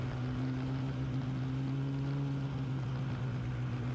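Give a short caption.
Arctic Cat snowmobile engine running under way, heard from on the sled. Its note drops and climbs a few times as the throttle is eased off and opened again.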